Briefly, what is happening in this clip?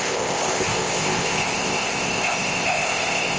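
Power drill boring a 10 mm wood drill bit into Douglas fir, with a steady motor whine.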